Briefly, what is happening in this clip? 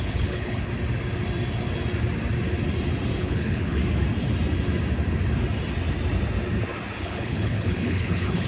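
Freight train of steel tank cars rolling past: a steady low rumble of wheels on rail.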